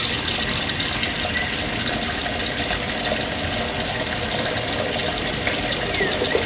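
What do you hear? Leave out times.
Kitchen tap running steadily into a plastic bowl in a stainless-steel sink, filling it with water to rinse raw liver pieces.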